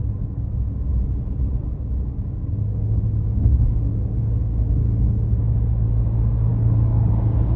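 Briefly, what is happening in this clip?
Car engine and road noise heard from inside the cabin while driving.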